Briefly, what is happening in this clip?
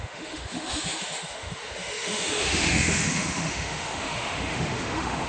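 Road traffic passing.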